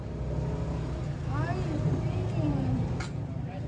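A motor vehicle's engine running close by: a low rumble that builds over the first second and then holds steady, with faint voices underneath.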